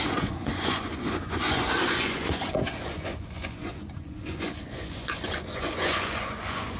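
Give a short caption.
Cardboard box being handled and turned over: faint rubbing and scraping of cardboard under the hands, with a few light taps and clicks.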